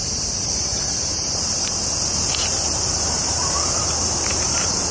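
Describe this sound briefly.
Cicadas buzzing steadily in the trees, a high continuous drone, with a low rumble beneath it.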